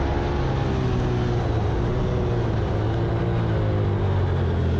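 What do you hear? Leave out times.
KTM 890 Duke's parallel-twin engine at full effort, the revs climbing and falling again and again as the bike accelerates hard, shifts and brakes into the bends of a rally special stage.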